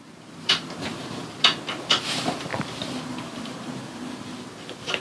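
Scattered light clicks and taps, about half a dozen spaced irregularly, as a black locking knob is threaded by hand into the hole in a metal table pole.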